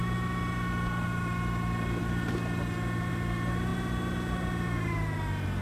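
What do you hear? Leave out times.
Suzuki SJ-series 4x4's engine running steadily as the car crawls up a rocky slope.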